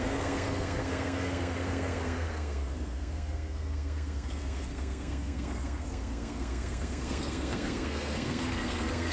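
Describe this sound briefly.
Side-by-side UTV engine running under way, its note rising and falling several times with the throttle over a steady rushing noise.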